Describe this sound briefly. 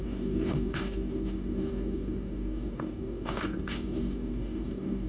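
Trading cards being flipped through by hand, one card slid behind another: faint scattered slides and flicks of glossy card stock, a few sharper snaps among them.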